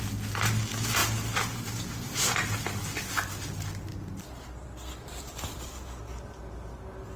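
Cotton fabric rustling and crinkling as a sewn glasses case is worked right side out through a small opening, with a few sharp crinkles in the first few seconds. A low steady hum underneath stops about halfway through.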